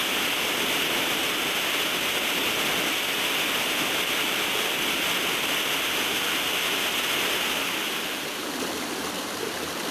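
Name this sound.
waterfall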